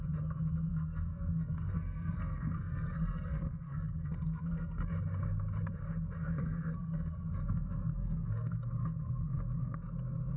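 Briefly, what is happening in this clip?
Onboard sound of a Power Racing Series electric kart driving at speed: a steady low rumble with constant rattling and clatter from the car and its camera mount.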